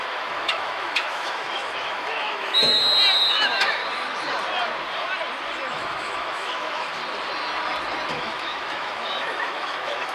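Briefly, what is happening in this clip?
Spectators chattering and calling out along a football sideline, with two loud, steady, high whistle blasts.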